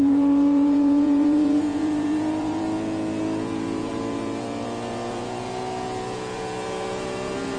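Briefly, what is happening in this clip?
Ferrari 250 GTO's 3.0-litre V12 driven hard on track, heard from inside the cockpit.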